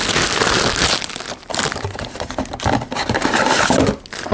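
Clear plastic bag crinkling and rustling irregularly as it is handled and pulled about.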